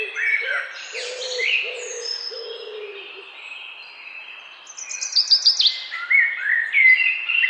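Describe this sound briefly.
European goldfinches twittering and singing in phrases.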